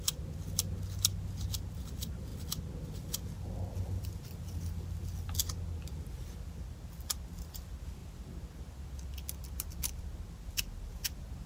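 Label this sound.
comb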